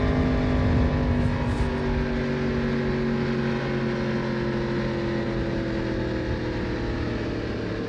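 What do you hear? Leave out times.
Yamaha MT-10's crossplane inline-four engine heard from the rider's seat, its note falling away.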